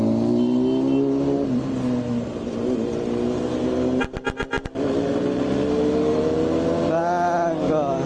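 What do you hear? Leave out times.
BMW S1000RR superbike's inline-four engine revving and accelerating on the move, its pitch climbing and dropping several times.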